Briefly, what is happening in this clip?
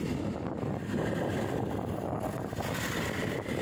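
Wind buffeting the microphone over the steady running of a motorcycle and its tyres on the road, heard from the rider's seat, with a few brief louder swells as the ride goes on.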